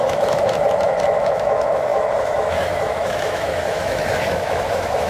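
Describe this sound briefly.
Lionel O gauge model freight train rolling on three-rail tubular track.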